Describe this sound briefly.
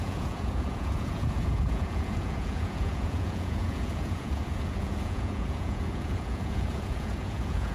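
Steady low rumbling background noise, even throughout with no distinct events.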